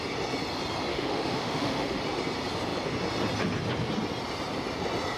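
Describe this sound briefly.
JR Freight EF210 electric locomotive and its long train of container wagons passing close by.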